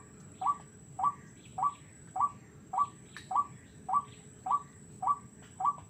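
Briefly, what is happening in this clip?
White-breasted waterhen call played through a Bluetooth speaker as a lure.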